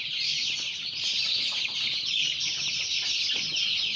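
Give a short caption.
A flock of 19-day-old ayam kampung super (Joper) chicks peeping without pause, a dense chorus of high-pitched chirps.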